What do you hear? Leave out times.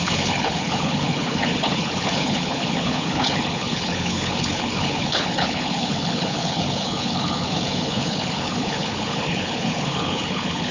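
JCB 3DX backhoe loader's diesel engine running steadily under load as the backhoe arm works.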